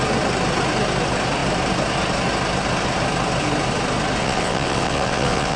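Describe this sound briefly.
An ambulance's engine idling steadily, a constant low hum.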